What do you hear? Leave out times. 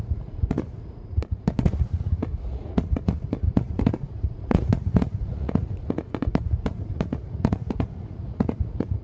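Fireworks display.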